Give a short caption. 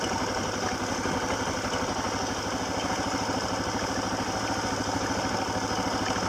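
Small off-road vehicle's engine running steadily as the vehicle rolls along a snowy dirt trail, with no change in pace.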